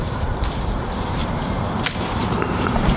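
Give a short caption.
Pruning shears cutting through a fig branch to sever a rooted air layer from the parent tree.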